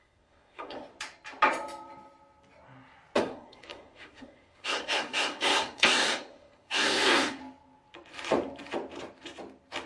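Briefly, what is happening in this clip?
Handheld power drill run in repeated short bursts.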